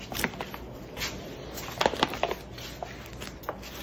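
Plastic rice bag crinkling and crackling as hands pick and pull at its stitched top to open it. Scattered short, sharp crackles, with a cluster about two seconds in.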